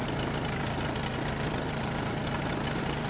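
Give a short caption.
Engine of a pompong, a small wooden river motorboat, running at a constant speed with the boat under way: a loud, steady low drone that does not change.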